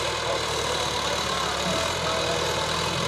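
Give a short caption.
Sonalika tractor's diesel engine running steadily under load while pulling a cultivator through the soil.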